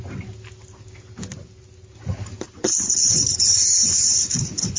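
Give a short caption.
Air hissing out through a thick venting needle pushed into a grouper's swim bladder, relieving barotrauma from being brought up from depth.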